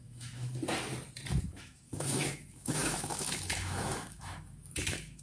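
A plastic courier mailer wrapped around a parcel crinkling and rustling as it is handled and turned over, with a few sharp knocks and clicks in between.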